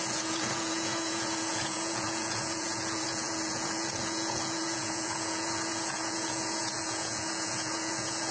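Electric hand mixer running at one steady speed, its beaters whipping a coffee, sugar and hot-water mixture into froth: a constant motor whirr with a steady hum through it.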